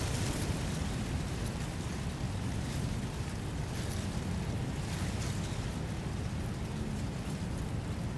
St. Ninian's Isle, Shetland Islands, UK - The wind in the rushes on St. Ninian's Isle
This is the sound of the wind passing through rushes on top of St. Ninian's Isle. I was there walking with my friends Lisa and Kait, when I espied a big clump of rushes and instantly wanted to hear what it sounded like up close. I rushed over and buried my Naiant X-X omni-directionals deep into the leaves, then sat back and listened with my own ears to the lovely textures of those plants being stirred by the wind. It's hard to record the wind directly, but I like how you can hear it indirectly here, in the shuffle and abrading of thick green leaves moving together under its force. I love how the gusts - the swell and decay of the wind - are also somehow evident here in the way it is teasing the rushes. You can also hear in the recording some small drifts of conversation - more a sound than individual words - from Kait and Lisa, who were sat further up the hill from me, waiting for me. It was a beautiful Sunday evening, and there were sheep all around us.